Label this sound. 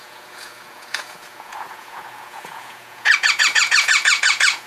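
parrot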